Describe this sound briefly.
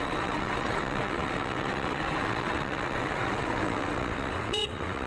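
KTM Duke 250 BS6 being ridden at about 45 km/h in traffic: a steady rush of wind and engine, with no ticking, as the rider says the engine now runs smooth.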